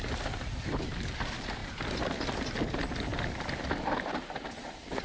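Mountain bike rolling fast down a dirt singletrack: heavy wind buffeting on the microphone over the rumble of the tyres, with frequent knocks and rattles from the bike running over rocks and ruts.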